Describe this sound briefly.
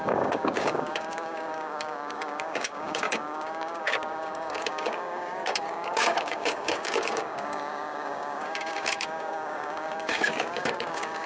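A flying insect buzzing close by, its pitch wavering, over scattered sharp clicks and knocks.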